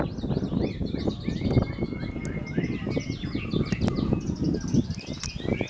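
Caged songbirds singing at once: quick, repeated chirps and whistled phrases that overlap throughout, over a loud, dense low background noise.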